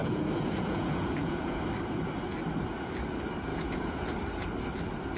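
Berlin S-Bahn electric train running away along the tracks toward a tunnel, a steady rumble of wheels on rail that slowly fades as it recedes.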